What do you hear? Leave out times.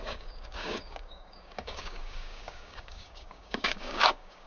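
Stone masonry work: irregular knocks and scrapes of flat stones being handled and set on a stone wall.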